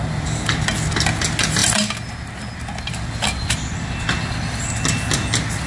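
Soil crunching and scraping with scattered sharp clicks and knocks as a Gopher Hawk mole-trap probe and ream tool are worked down into lawn soil to open a mole tunnel. The loudest knock comes a little over one and a half seconds in.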